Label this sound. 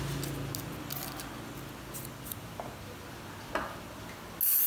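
spray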